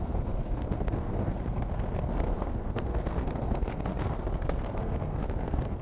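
Passenger train running at speed, heard from on board: a steady low rumble with wind buffeting the microphone and scattered light clicks and rattles.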